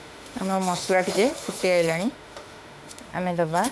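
A woman speaking in two short stretches over faint background noise, with a few light clicks between them.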